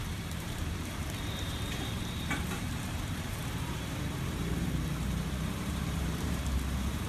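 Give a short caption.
Steady low rumble of street traffic.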